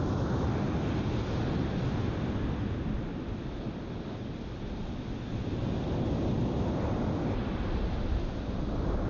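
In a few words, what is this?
ocean waves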